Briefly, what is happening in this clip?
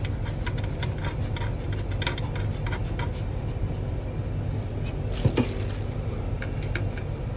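A few sharp clicks and knocks of metal parts being handled and fitted as a vacuum packing machine is reassembled.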